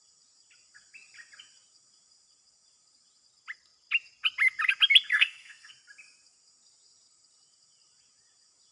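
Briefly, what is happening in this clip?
A bulbul.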